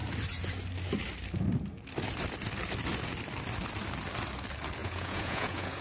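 Clear plastic wrapping crinkling and rustling loudly as it is handled over a non-stick fry pan, easing briefly about one and a half seconds in.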